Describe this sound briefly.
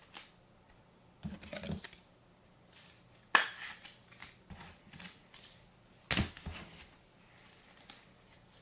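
Baseball trading cards being handled and flipped through, with scattered sharp clicks of cards snapping against each other.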